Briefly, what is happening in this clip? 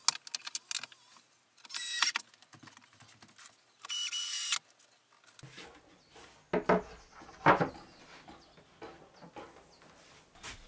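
Cordless drill driving screws into formwork boards.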